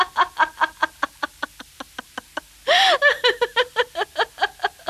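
A woman laughing in a long run of quick "ha" pulses, about seven a second, which grows louder and fuller about three seconds in.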